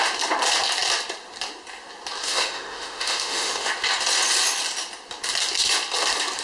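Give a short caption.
Lego bricks being handled and pressed together: irregular light plastic clicks and rattles.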